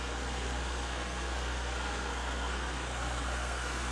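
Steady low rumble and running noise of a passenger train in motion.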